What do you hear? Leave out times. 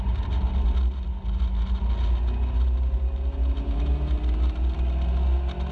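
Caterham Seven race car's engine under hard racing, heard from the open cockpit. The revs climb and drop again and again through gear changes and corners, over a constant heavy low rumble.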